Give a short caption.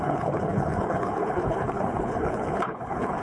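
Muffled underwater noise picked up by a submerged camera.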